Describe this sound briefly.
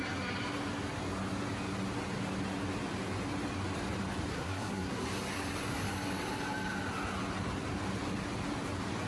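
JR East E235-1000 series electric train pulling out of an underground platform.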